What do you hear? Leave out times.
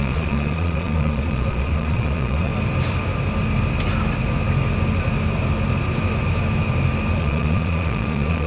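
Airliner engine and cabin noise heard inside the cabin as the plane slows on the runway after landing.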